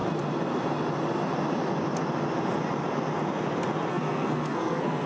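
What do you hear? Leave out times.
Steady noise of a jet airliner's cabin in cruise: engine and airflow noise heard from inside, even and unchanging, with a few faint ticks.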